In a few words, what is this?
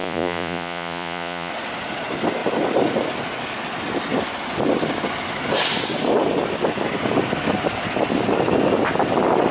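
air brake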